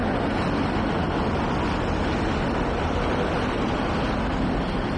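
Steady city street noise: an even rush of traffic and air, with no distinct events.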